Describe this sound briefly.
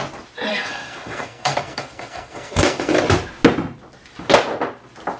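Handling noise at a front-opening acrylic snake cage as a large boa constrictor is lifted out with a snake hook: the hook and the cage fittings knock and clatter, several sharp knocks with rustling between them.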